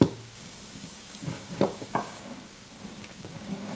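A few light knocks and clicks as the stainless-steel lever arm and piston assembly of an Odyssey Argos lever espresso machine are handled while a screw is fitted: a sharp knock just after the start, two more in quick succession around the middle, and another near the end.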